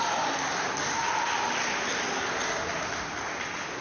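Spectators cheering on a karate bout: a steady wash of clapping and voices, with a few shouts rising above it.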